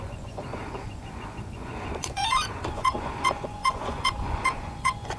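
A sharp snap as the flight battery is plugged in. The electric RC plane's speed controller then plays a quick rising run of tones through the motor, followed by six short, evenly spaced beeps, about two and a half a second, as it arms.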